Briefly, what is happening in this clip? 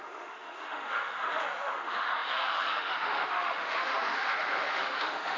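L-39 Albatros jet trainer flying past.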